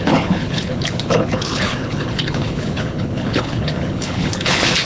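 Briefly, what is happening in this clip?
Eating sounds from people eating tacos: chewing and mouth noises with scattered small clicks and rustles.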